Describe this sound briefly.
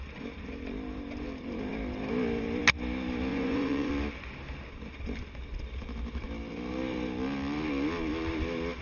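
KTM 250 XC two-stroke dirt bike engine running hard, its pitch rising and falling again and again as the throttle is worked along a tight wooded trail, over a steady wind rumble on the helmet-camera microphone. A few sharp knocks break through.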